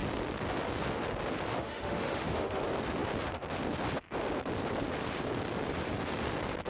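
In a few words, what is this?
wind noise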